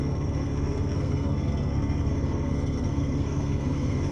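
A bus's diesel engine idling steadily, heard from inside the passenger saloon.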